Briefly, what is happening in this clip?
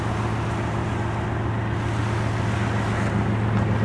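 Diesel freight locomotives working under throttle to bring a long train back up to speed, heard as a steady low engine drone, over a hiss of wind and lapping waves.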